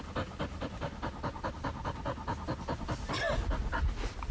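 A dog panting quickly and evenly close by, winded after fetching a ball, with a brief higher-pitched sound about three and a half seconds in and a low bump near the end.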